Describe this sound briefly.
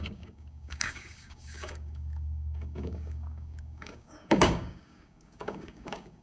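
Irregular knocks, clicks and thunks of a Honda Civic hatchback's door trim panel and its plastic clips being pried and worked loose by hand.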